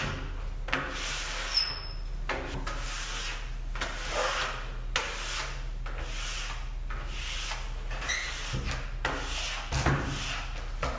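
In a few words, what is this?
squeegee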